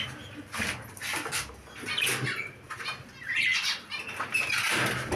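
Small cage birds fluttering their wings inside a wire cage, with irregular short rustles and rattles and a louder flurry near the end.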